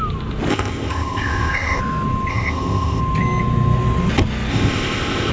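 Microwave oven in use: three short keypad beeps over a steady hum and a thin high tone, then a sharp click a little past halfway, as the door is opened, at which point the tone stops.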